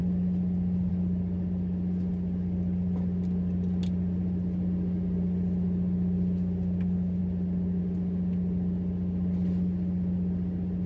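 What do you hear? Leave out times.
Fishing boat's diesel engine running steadily, a deep, unchanging drone. A couple of faint clicks come through as reel parts are handled.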